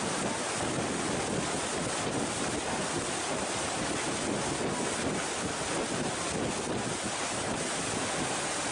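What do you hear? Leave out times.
Steady wind buffeting the microphone on a moving harbour ferry, mixed with the rush of water along the hull: a continuous, even noise with no breaks.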